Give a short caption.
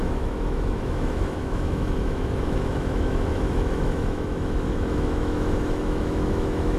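Motorcycle engine running steadily at road speed, picked up by a helmet-mounted lavalier mic under heavy low wind rumble.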